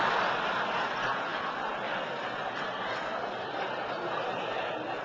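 Large audience laughing in response to a punchline, loudest at the start and slowly dying down.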